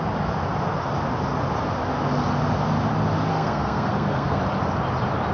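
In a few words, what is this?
outdoor ambience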